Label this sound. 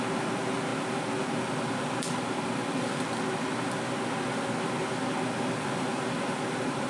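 fan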